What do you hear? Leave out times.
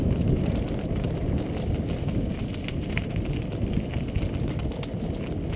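Mountain bike riding over a rough dirt track: wind rushing on the camera's microphone.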